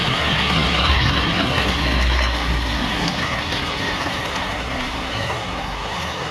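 Model passenger train rolling along the layout's track, a low rumble of wheels and motor that swells for a couple of seconds and then fades as the train moves away.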